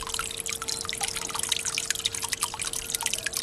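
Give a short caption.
Water trickling and splashing into a small garden pond from a vertical plastic pipe outlet, a constant patter of small drips and splashes, over a steady low hum.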